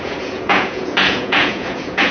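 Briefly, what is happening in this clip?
Chalk tapping and knocking against a blackboard while an equation is written: irregular sharp taps throughout.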